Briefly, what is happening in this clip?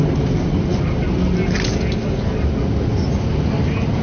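Inside a moving Class 455 electric multiple-unit train: a steady low rumble of wheels and running gear on the track, with occasional short sharp clicks.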